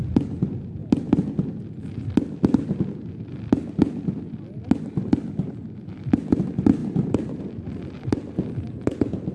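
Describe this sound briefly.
Fireworks display.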